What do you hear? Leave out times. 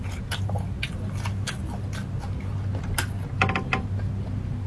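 Biting into and chewing a pork sausage close to the microphone: scattered sharp clicks and snaps of teeth and casing.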